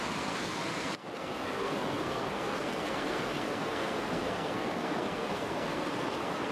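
Water of a small rocky creek running over stones in a riffle: a steady rushing hiss. It drops out for an instant just under a second in, then carries on as before.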